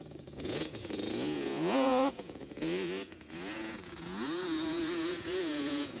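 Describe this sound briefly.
Yamaha Banshee 350's twin-cylinder two-stroke engine revving hard under acceleration.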